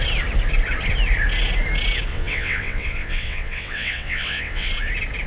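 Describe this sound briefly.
A chorus of small songbirds chirping and trilling continuously, with many overlapping calls and a few longer warbled phrases.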